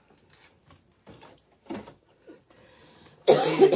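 A person coughing: one loud cough burst near the end, after a few faint short sounds.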